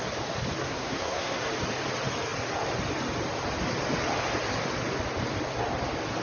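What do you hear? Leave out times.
Heavy rain pouring down in a steady hiss.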